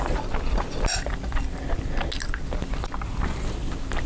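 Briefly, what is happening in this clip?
Close-miked eating sounds: a person chewing and biting mouthfuls of biryani with wet mouth clicks and smacks, and crisp crunches.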